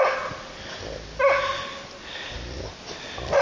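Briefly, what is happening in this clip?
A dog barking.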